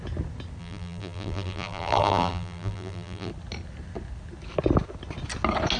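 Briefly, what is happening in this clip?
Claw hammer striking the metal case of a DirecTV satellite receiver on concrete.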